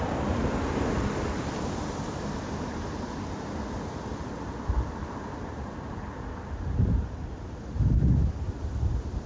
A stroll through an industrial estate
A walk on a windy day through an industrial estate
Road, beeps, estate, industrial, general-noise, Cars